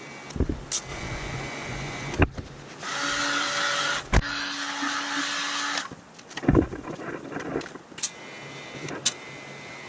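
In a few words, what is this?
power tool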